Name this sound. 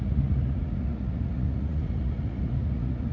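truck engine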